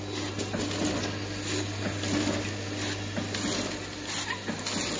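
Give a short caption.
Vertical snack packing machine running: a steady hum with rapid, busy clattering from its moving mechanism.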